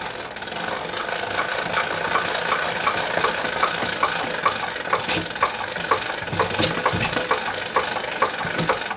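Spring-motor mechanism of a wind-up cabinet gramophone, a steady mechanical whirr with regular clicks about three a second. It stops suddenly near the end.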